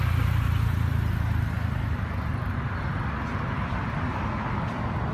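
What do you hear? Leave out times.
Steady outdoor background noise.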